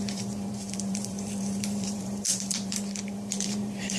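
Small plastic bags of nail glitter being handled, giving light crinkles and clicks, with a sharper click about two and a half seconds in. A steady low hum runs underneath.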